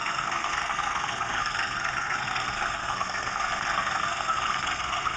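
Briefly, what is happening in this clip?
DCC sound decoder in a model Class 37 diesel locomotive playing a recorded Class 37 engine sound through the model's small speaker as it runs, steady.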